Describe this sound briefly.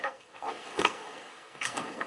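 Irregular soft clicks, knocks and rustles of a person moving about a small room and handling things.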